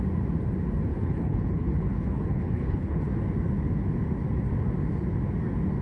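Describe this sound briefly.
Steady cabin noise inside a Boeing 737 MAX 8 in flight on descent: the even, low rush of airflow and CFM LEAP-1B engines, with a faint high steady whine above it.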